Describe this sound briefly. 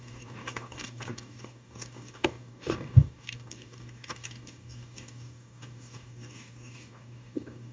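Kittens playing with toys on a cardboard floor, pawing and biting at them.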